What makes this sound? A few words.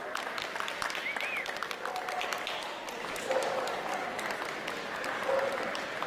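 applause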